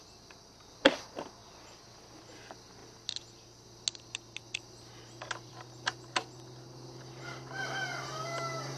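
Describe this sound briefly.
Nut driver clicking and tapping against the small cowl nuts of a Briggs & Stratton engine as they are loosened, in scattered sharp clicks.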